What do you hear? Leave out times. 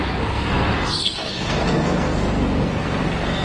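Go-kart engine heard onboard, its pitch rising and falling as the kart accelerates and lifts off for corners, with several short high-pitched squeals over it.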